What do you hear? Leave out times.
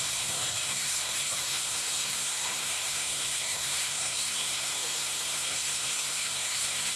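Water running steadily from a tap.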